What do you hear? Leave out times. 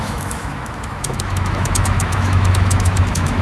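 Typing on a laptop keyboard.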